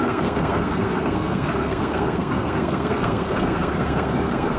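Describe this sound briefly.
Homemade chicken plucker's electric motor spinning its base plate.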